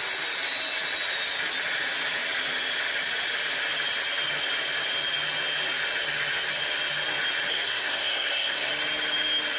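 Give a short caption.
Angle grinder with a cutting disc cutting into the body of a large electric motor: a steady high whine over a dense hiss, slowly dropping a little in pitch.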